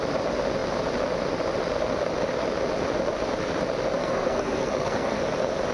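Steady heavy rain falling, a dense, even hiss that holds unchanged throughout.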